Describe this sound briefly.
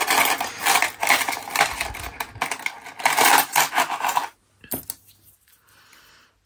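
Metal lock picks clattering and scraping.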